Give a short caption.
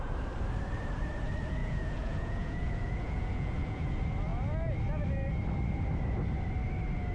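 Spark Cycleworks Javelin 8 kW electric motorbike's motor whining as it accelerates.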